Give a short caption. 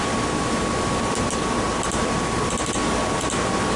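Button clicks of a Philips Momentum wired gaming mouse: about a dozen short, sharp clicks, many in quick pairs, coming at irregular intervals.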